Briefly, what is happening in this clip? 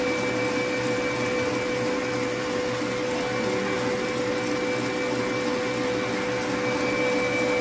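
Electric stand mixer running steadily with a constant hum and whine as its whisk beats egg whites into meringue in a stainless steel bowl.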